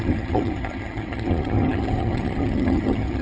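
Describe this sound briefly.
Water rushing along the hull of a Laser Vago sailing dinghy under way, with wind buffeting the microphone. Several sharp slaps sound as waves and spray hit the bow.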